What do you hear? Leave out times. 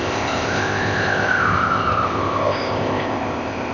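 JR East E235 electric train at a station platform.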